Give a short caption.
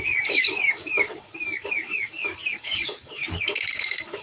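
Lovebird calls.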